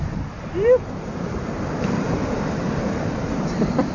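Surf washing over rocks and wind buffeting the microphone in a steady, rushing noise. A short laugh comes about a second in.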